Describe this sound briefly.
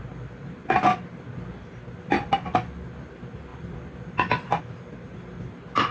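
Metal food cans being set down one at a time on a granite countertop.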